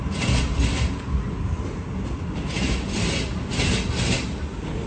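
Electric passenger train rumbling on the rails out of sight, with irregular bursts of rasping hiss every second or so.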